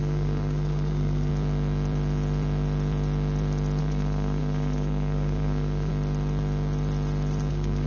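Steady electrical hum with a stack of overtones over a hiss, with faint crackles scattered through it: interference on a night nest camera's audio feed.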